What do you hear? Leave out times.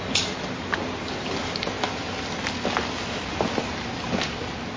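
Steady outdoor background noise, an even hiss with scattered faint ticks and short high chirps.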